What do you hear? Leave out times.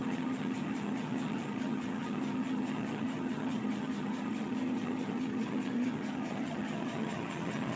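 Bakso meatball-forming machine running steadily on its 650-watt electric motor: a constant hum with a busy mechanical rattle.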